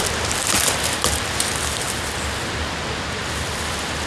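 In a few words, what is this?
rustling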